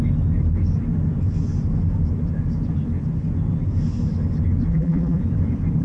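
Car driving along a country road, heard from inside: a steady low rumble of engine and road noise, with a soft hiss that comes back every couple of seconds.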